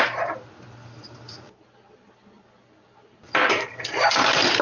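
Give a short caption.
Gunpla plastic model kit parts being snipped from their runners with hobby nippers: a few sharp plastic clicks and snips.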